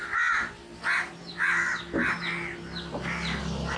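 Crows cawing faintly in the background: a string of short, hoarse caws about one every half second.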